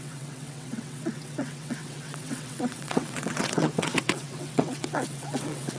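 A newborn husky puppy gives a series of short, faint squeaks. From about two and a half seconds in, louder rustling and handling noise of the bedding and phone joins them.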